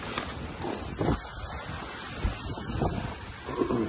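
Outdoor ambience of wind on the microphone and rustling of dry scrub and brush, with a few soft thumps.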